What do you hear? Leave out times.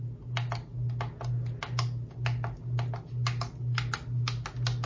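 Front-panel buttons of an Etón Zoneguard weather radio pressed one after another, a quick, irregular run of small clicks.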